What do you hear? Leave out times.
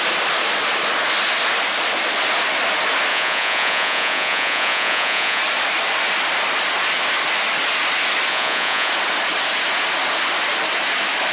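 A long string of firecrackers, a 20,000-cracker series, going off loudly in a dense, unbroken crackle of rapid bangs.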